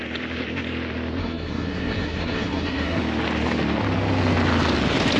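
Yamaha Tenere 700's parallel-twin engine running, growing steadily louder, with its pitch stepping up about four seconds in.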